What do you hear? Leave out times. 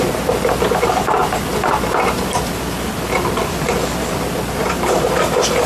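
Small irregular plastic clicks and taps as hands work at a GoPro Hero 7 Black and its mounting frame, trying to get a piece off.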